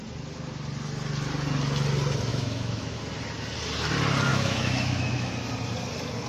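An engine running with a steady low hum, swelling louder twice, about one and a half seconds in and again about four seconds in.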